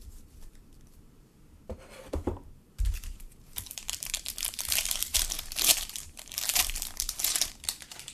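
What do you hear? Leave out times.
The wrapper of a trading card pack is torn open and crinkled.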